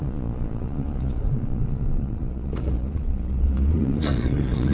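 Car road noise heard from inside the cabin while driving: a steady low rumble of engine and tyres. A brief wavering pitched sound comes right at the end.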